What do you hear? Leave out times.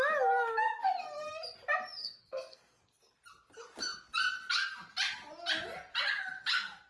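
A five-week-old pitsky puppy barking and howling in protest. It opens with a wavering howl and pauses.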